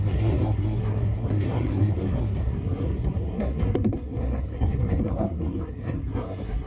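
Commuter train running on the track, heard from inside the car: a steady low rumble of wheels and running gear, with a short run of clicks over rail joints about four seconds in.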